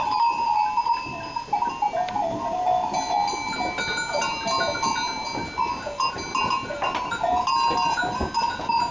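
A herd of goats milling in a pen: many neck bells clinking and ringing at random, overlapping strikes, with a few goat bleats among them.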